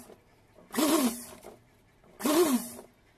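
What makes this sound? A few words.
sewing machine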